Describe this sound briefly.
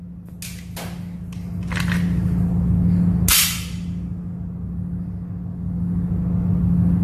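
KJW M9A1 gas blowback airsoft pistol firing about sixteen sharp shots, each with a short room echo.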